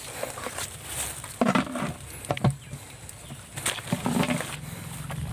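Footsteps pushing through tall grass and weeds, with irregular rustling and a few sharp knocks at uneven gaps.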